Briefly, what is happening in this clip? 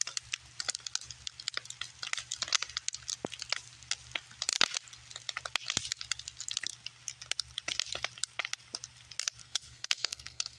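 Bonfire of scrap lumber boards crackling, with a constant irregular run of sharp pops and snaps, a few of them louder than the rest.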